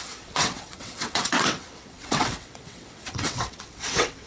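Tissue paper rustling and crinkling as it is handled, in several short, irregular rustles.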